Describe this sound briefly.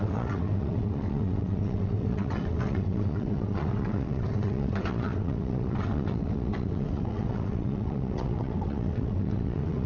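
Demolition excavator's diesel engine running steadily under load, with scattered crashes and clanks as it pulls down steel roof framing and metal sheeting.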